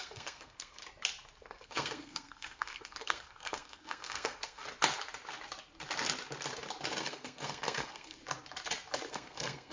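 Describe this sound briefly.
Baking parchment crinkling and rustling under gloved hands as a minced-meat roulade is rolled up and pressed tight inside it, in a run of irregular crackles and clicks.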